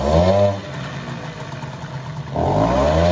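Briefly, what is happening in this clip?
Small vintage motorcycle engine revving: two quick rises and falls in pitch.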